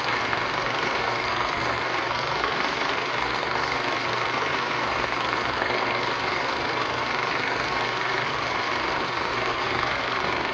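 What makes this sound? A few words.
machine noise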